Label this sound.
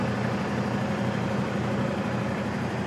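truck engine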